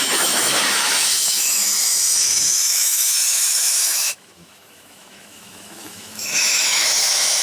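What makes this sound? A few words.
spray can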